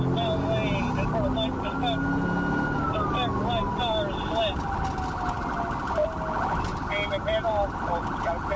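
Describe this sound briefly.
Police car sirens sounding during a pursuit.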